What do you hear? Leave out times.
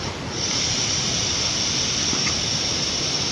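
Vape draw on a Veritas rebuildable dripping atomizer with a single chimney coil. A few short hisses.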